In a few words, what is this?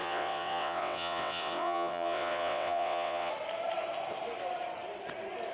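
bell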